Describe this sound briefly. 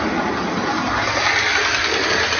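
Model train headed by an FS Class D445 diesel locomotive model running along the layout track, a steady mechanical whirr and rumble from its motor and wheels.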